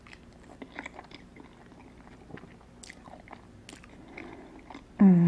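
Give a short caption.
Close-miked eating: soft wet smacks and clicks as a mouthful of creamy pasta noodles is bitten off and chewed.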